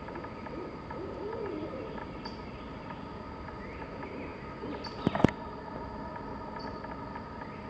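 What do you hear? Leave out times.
Swainson's warbler singing.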